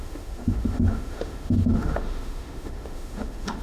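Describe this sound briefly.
Shift fork rod being slid through the shift forks of a Harley 5-speed transmission and lined up by hand. The metal parts give scattered, irregular knocks and clicks as it goes.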